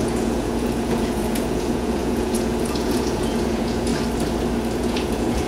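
Breaded pork chops frying in hot oil in a stainless steel skillet: a faint, steady sizzle with scattered small crackles. The oil is only just up to heat, so there is only a little frying noise.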